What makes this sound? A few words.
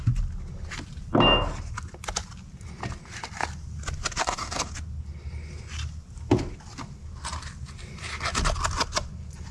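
knife cutting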